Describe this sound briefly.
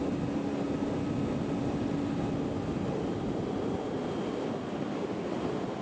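Motorcycle engine running at a steady cruising speed, with wind and road noise while riding.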